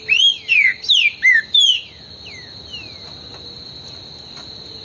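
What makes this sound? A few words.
songbird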